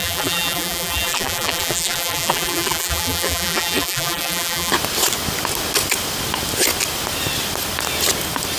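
Knife whittling a wooden stick into a skewer: irregular, sharp snicks of the blade shaving the wood.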